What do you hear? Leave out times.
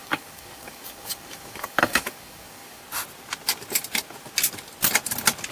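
Scattered clicks, taps and knocks as plywood cabinet panels are handled and bar clamps are set and tightened against them.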